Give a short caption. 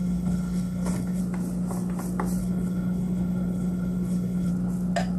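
Pancake batter poured onto a hot nonstick griddle.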